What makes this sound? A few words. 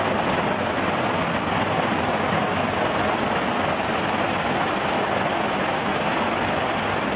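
factory machinery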